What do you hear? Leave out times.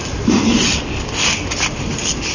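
Scuffing and rubbing as an air-conditioner outdoor unit is shifted by hand on its stand.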